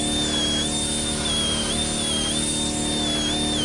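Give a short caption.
Pneumatic angle grinder with a 2-inch Roloc sanding disc running against the cut edges of a steel sign, a high whine whose pitch wavers.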